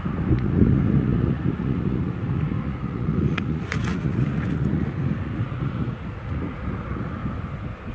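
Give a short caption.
Fendt 936 tractor and CLAAS Quadrant 5300 FC large square baler working a straw field.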